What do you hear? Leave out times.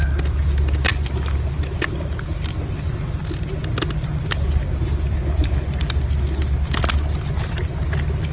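Scissors snipping through small climbing perch as they are cleaned: scattered sharp snips and clicks of the metal blades, over a steady low rumble.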